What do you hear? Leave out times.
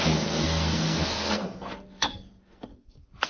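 Pressure washer spraying water with a steady hiss over its pump's hum.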